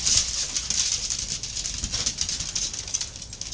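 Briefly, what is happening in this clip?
Dachshunds scampering and scrabbling on a hardwood floor: nails clicking and skidding on the boards in quick, irregular scuffles.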